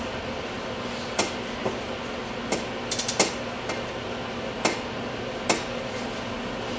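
About ten short, sharp clicks at uneven intervals over a steady faint hum, a few of them bunched together a little past the middle.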